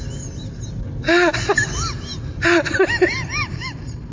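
A person's voice crying out in short wailing, whimpering cries that rise and fall in pitch, in two bursts about a second and three seconds in, over a steady low rumble.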